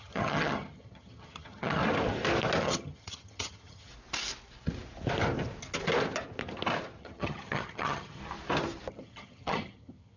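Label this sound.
hair clippers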